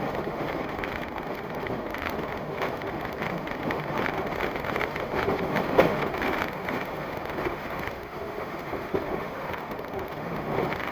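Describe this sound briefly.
A vehicle driving at about 25 km/h over a rough, rutted dirt road, heard from a dashcam inside the cab: steady running and tyre noise full of small knocks and rattles from the bumps.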